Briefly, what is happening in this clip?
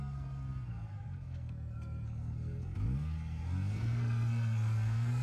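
Side-by-side UTV engine revving: two short swells of throttle that rise and fall back.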